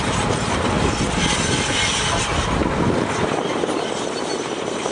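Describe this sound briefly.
A crawler bulldozer working, its diesel engine running under load and its steel tracks clanking and squealing, with a steady whine throughout.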